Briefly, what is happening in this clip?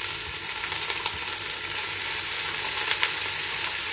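Food sizzling steadily in a hot frying pan, with a few short clicks of a utensil against the pan.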